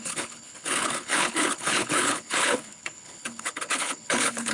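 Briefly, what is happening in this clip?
Hand frame saw cutting through a wooden branch and a bamboo pole in quick, even back-and-forth strokes.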